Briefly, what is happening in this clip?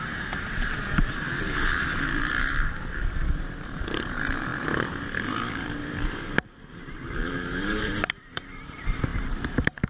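KTM Freeride-E electric dirt bike riding hard over a rough cross-country track: the electric motor's whine swells and fades with the throttle, with knocks and rattles from the bumps.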